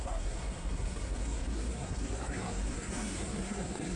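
Steady low rumble of a car driving, heard from inside the cabin, with faint voices around the middle.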